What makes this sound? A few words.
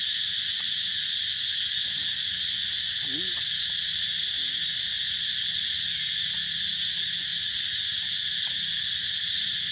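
insects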